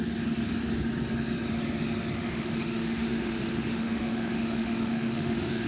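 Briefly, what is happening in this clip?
A street sweeper running steadily, a constant drone with an unchanging hum beneath it.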